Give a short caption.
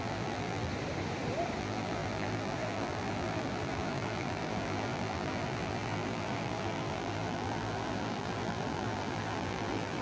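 Shallow river rapids: water rushing steadily over rocks.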